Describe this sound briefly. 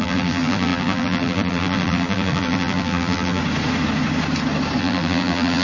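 Saint Petersburg Metro train running, heard from inside the car: a steady loud rumble with a constant low hum.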